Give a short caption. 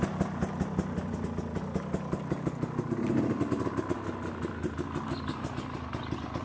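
KTM 300 XC-W two-stroke single-cylinder dirt bike engine being ridden, revving up and dropping back again and again.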